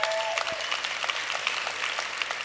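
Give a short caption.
Large audience applauding.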